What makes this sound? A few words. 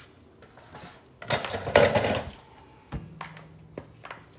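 hand tools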